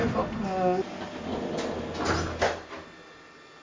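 Lift's sliding doors closing with a few knocks about two to three seconds in, after some brief voices, then a faint steady hum as the lift cabin settles in.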